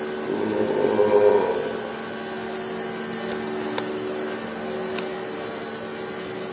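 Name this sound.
machine hum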